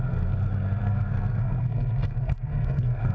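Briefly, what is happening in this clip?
Arctic Cat Wildcat Sport side-by-side's twin-cylinder engine running under load on a rough trail.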